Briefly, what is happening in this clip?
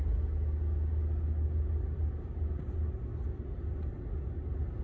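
Toyota Carina driving, heard from inside the cabin: a steady low engine and road rumble.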